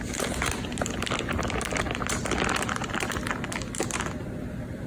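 Parchment paper crinkling and crackling as it is peeled off a baked cake layer, stopping about four seconds in.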